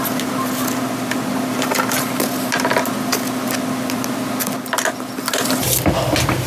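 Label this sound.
paper handling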